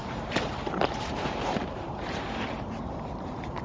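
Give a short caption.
Footsteps crunching on frozen ground strewn with frosty dead leaves: irregular sharp crackles and clicks throughout.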